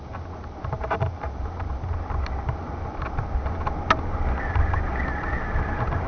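Riding over a bumpy dirt track, heard from a bike-mounted camera: a steady low rumble of wind on the microphone with rattles and knocks over the bumps, and one sharp knock about four seconds in. A short wavering squeal follows just after it.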